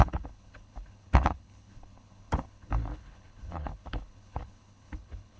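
A string of irregular knocks and clicks close to the microphone, about eight or nine of them, some loud, the loudest about one and a half seconds in. A steady low mains hum lies under them.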